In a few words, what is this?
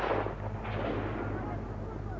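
gunfire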